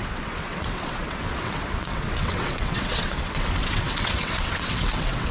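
Wood campfire crackling, with scattered sharp pops over a steady hiss and a low rumble of wind.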